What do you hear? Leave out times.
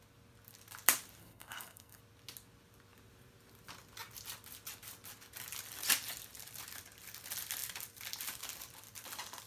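Plastic shrink wrap being torn and peeled off a Blu-ray case by hand: the film crinkles and crackles, with a few sharp clicks.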